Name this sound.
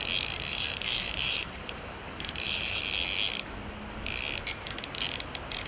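fishing reel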